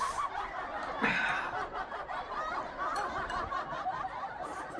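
Continuous high-pitched snickering laughter.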